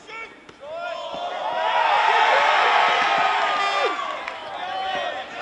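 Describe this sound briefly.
Footballers shouting and calling to each other across the pitch, with occasional ball kicks.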